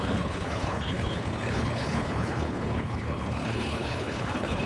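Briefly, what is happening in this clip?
Steady low engine rumble, unchanging in level.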